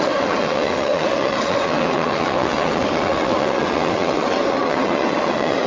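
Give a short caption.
Freight cars rolling past at speed: steady loud rumble and clatter of steel wheels on the rails, with a faint wavering squeal from the wheels.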